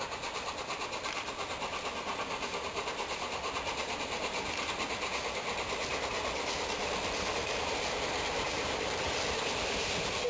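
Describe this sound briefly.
LNER Peppercorn A1 Pacific steam locomotive 60163 Tornado approaching with its train, its rumble and rail noise growing steadily louder.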